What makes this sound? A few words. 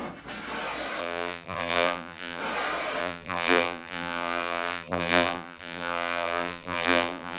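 hand plane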